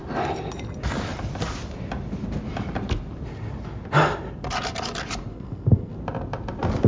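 A pen scratching across paper as a document is signed, with a few sharp breaths in between. A dull thump near the end is the loudest sound.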